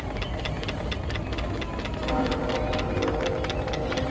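Stuart Williamson model steam engine running on live steam, with a quick, even ticking from the eccentric rod on its eccentric sheave. A faint steady pitched tone joins about two seconds in.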